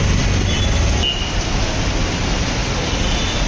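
Heavy monsoon rain pouring down in a steady, loud hiss, mixed with the running of auto-rickshaws and other street traffic.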